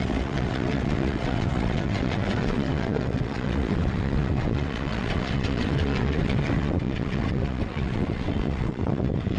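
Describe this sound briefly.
Passenger coaches rolling past with wheels clattering over rail joints as the train pulls away.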